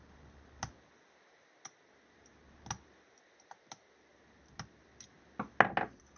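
Scattered small metallic clicks and taps of a screwdriver tip working inside the aluminium body of a Mikuni BS34 carburetor to free a small part lodged in a passage, with a cluster of louder knocks about five and a half seconds in as the carburetor body is handled.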